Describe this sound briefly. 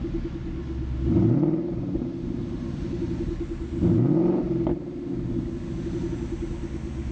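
2012 Ford Mustang GT's 5.0-litre V8 exhaust through GT500 mufflers, idling steadily shortly after a cold start.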